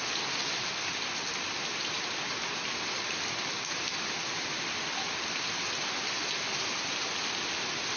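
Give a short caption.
Steady rain falling on a wet concrete yard, an even hiss of drops splashing on the ground.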